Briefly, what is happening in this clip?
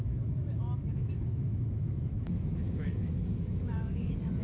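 Airliner cabin noise in flight: a loud, steady low rumble of jet engines and airflow.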